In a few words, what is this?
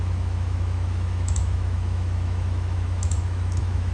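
computer mouse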